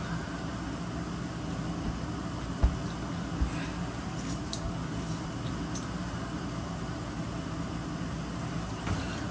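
Steady low room hum with two soft thumps about two and a half seconds in and a lighter one near the end.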